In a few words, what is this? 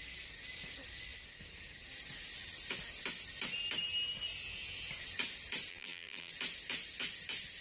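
clicking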